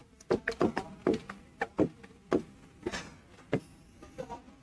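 Sharp, irregular taps on the glass of an interactive touchscreen whiteboard, about eight in all, with a brief high swish around three seconds in as a line is drawn on the screen.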